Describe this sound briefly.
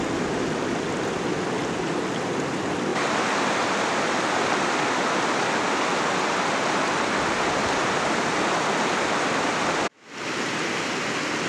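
The North Fork Quinault River rushing over a cobble bed: a steady, even roar of water.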